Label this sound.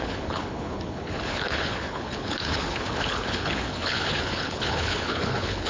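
footsteps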